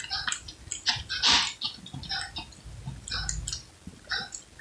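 A cat chewing and licking cooked mackerel in gravy: quick, irregular wet clicking mouth sounds, with one louder click about one and a half seconds in.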